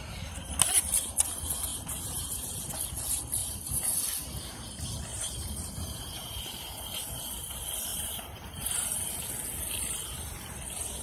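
Caster board wheels rolling over wet concrete: a steady hissing roll, with a few sharp clacks about a second in as the rider sets off.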